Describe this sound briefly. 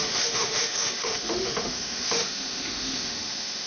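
A metal spatula stirs and scrapes spiced jujube (boroi) pickle in a metal kadai while it sizzles and fries, the water having cooked off.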